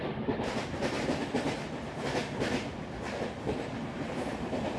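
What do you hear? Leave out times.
LHB passenger coach running at speed, heard from its open doorway: a steady rail rumble with a repeated pounding beat from a flat spot worn on one of its wheels.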